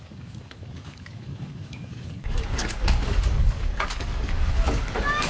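Soldiers boarding an armored vehicle: scattered knocks and clanks of boots, weapons and the vehicle's rear door over a low rumble that grows much louder about two and a half seconds in.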